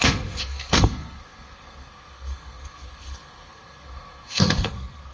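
Computer mouse clicking: single sharp clicks about half a second and about half a second in, then a quick double click near the end.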